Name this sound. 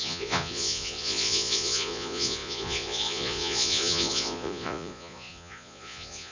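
water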